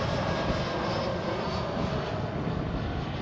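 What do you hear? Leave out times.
Jet engines of a TAP Airbus A319 on short final approach, a steady whine with a faint high tone that eases a little as it flares to land.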